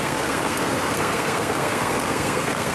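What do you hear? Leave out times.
Heavy tropical storm rain falling steadily onto the sea surface, an even hiss of countless raindrops hitting the water, with faint close drop ticks.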